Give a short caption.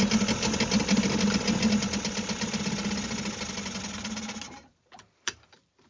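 Suzuki 30 hp outboard motor being cold-started.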